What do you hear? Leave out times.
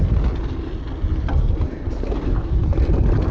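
Orbea Alma mountain bike ridden over rocky trail: tyres crunching over rock with frequent knocks and rattles from the bike, under a heavy low rumble of wind buffeting the microphone.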